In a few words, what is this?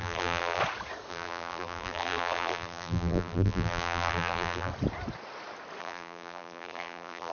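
water splashing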